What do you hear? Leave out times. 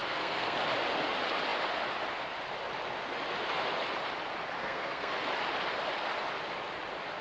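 Water waves washing in softly.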